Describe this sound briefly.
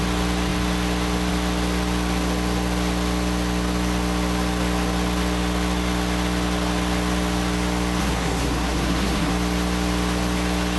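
Steady low electrical hum with an even hiss underneath: mains hum in the audio equipment's feed.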